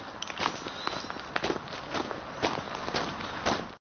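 Scratch-built Metre Maid (0-6-2 Sweet Pea) miniature steam locomotive running along the track: an irregular string of sharp clicks and knocks over a steady hiss.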